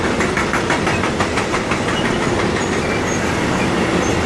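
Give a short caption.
Freight train wagons rolling past on the rails, the wheels clattering in a quick rhythm over the rail joints, with a thin high wheel squeal.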